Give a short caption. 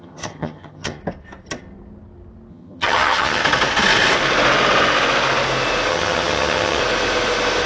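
A few faint clicks.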